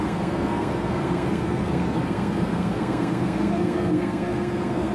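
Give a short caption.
Steady hum and rumble inside an MTR M-Train standing at a station platform, its onboard equipment running.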